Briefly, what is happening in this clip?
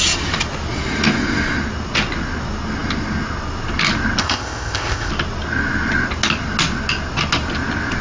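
Irregular light clicks and taps, several close together, with a few short scratchy rustles: small objects being handled on a desk.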